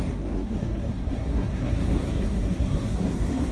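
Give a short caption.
Freight cars, covered hoppers and boxcars, rolling past at close range: a steady rumble of steel wheels on rail, with repeated clacking as the wheels cross rail joints.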